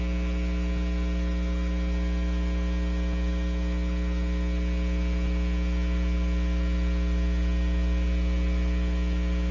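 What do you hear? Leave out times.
Steady electrical mains hum with a stack of buzzing overtones, carried on the audio feed with nothing else over it.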